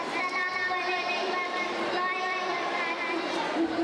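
A child's high voice through a microphone and hall loudspeakers, drawn out in long held tones, over a steady din of crowd noise.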